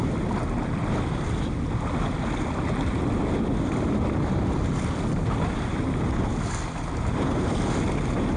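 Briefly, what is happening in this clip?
Motorboat running over choppy sea: wind buffeting the microphone over the steady rush of the hull through the waves and the drone of its engine.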